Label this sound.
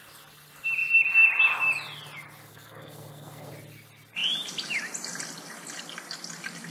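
birds and water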